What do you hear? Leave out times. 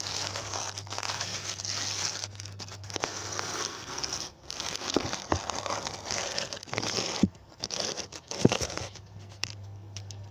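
Dense crackling, rustling noise over a steady low hum, with a few sharp clicks; it cuts out briefly several times.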